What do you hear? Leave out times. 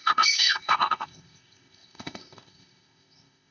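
Grey francolin calling.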